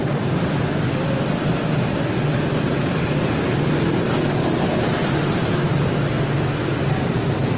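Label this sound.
background noise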